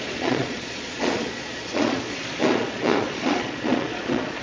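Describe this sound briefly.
Steam locomotive hissing steadily with escaping steam.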